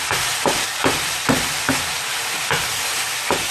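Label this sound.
frying pan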